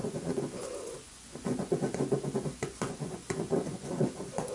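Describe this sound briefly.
Handwriting on paper.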